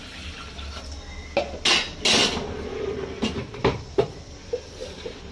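Water poured from a jug into a small stainless steel pot, then the pot clanks: two loud sharp knocks about one and a half seconds in, followed by a few lighter knocks as the pot is handled and set onto a glass induction cooktop.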